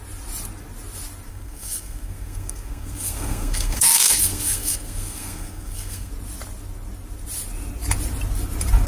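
Electric precision screwdriver whirring in two short bursts, about three and a half seconds in and again near the end, as it drives small screws into a phone's midframe.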